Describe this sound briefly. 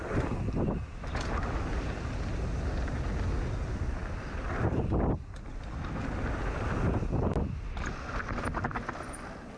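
Wind rushing over a riding mountain biker's camera microphone, mixed with the rumble of the bike rolling over a dirt trail.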